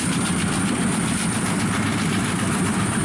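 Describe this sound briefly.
World rice combine harvesters running steadily while harvesting: the diesel engine and the threshing and cutting machinery make a continuous mechanical rattle and drone.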